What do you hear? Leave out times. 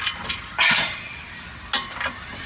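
Hand socket ratchet clicking in repeated bursts of quick strokes as it turns a bolt on a steel swing-arm hitch frame, with metal-on-metal clinks between runs. The bolt's lock nut holds against it, so the tightening goes in short back-and-forth strokes.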